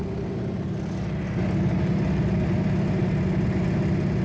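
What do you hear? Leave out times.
Yak-52's nine-cylinder radial engine running steadily in cruise, heard from inside the cockpit as a loud, even drone.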